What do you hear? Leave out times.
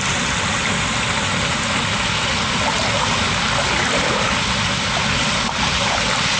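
Hands sloshing and splashing in shallow muddy water while groping for fish, with a handful of short splashes scattered over a steady background hiss.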